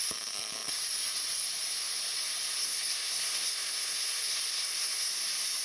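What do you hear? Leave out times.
Handheld plasma cutter cutting through metal: a loud, steady hiss of the arc and air.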